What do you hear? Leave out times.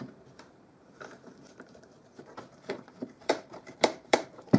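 Small metal screw clamps being fitted and tightened on wooden wedges.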